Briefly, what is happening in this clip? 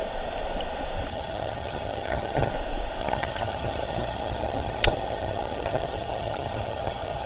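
Flowing river water and air bubbles heard underwater through a camera's waterproof housing: a steady, muffled rush with a low rumble.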